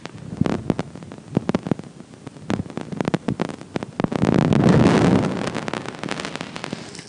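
Camera handling noise: scattered small clicks and taps, with a louder rustling scrape for about a second and a half around the middle.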